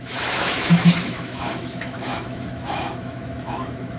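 A bucket of ice water poured over a man's head, splashing down into an ice-bath tub: a sudden rush of water that is loudest in the first second and trails off.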